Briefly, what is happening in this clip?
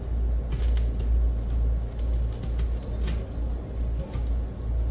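Plastic spatula scraping and tapping against a nonstick frying pan while grasshoppers are turned in it: scattered short scrapes and clicks. A steady low hum runs underneath.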